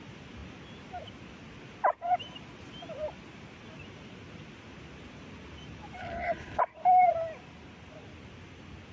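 An animal's cries close to the microphone: two short, sharp yelps about five seconds apart, each with brief wavering whines around it.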